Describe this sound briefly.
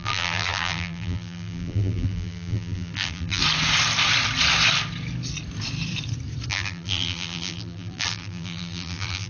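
Seashells being moved about in a steel basin, clinking and scraping against one another and the metal in irregular sharp clicks, with a couple of longer grinding rasps among them.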